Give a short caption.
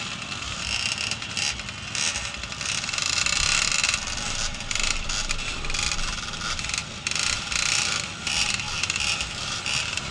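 Motorcycle engines running amid the chatter of a crowd of spectators.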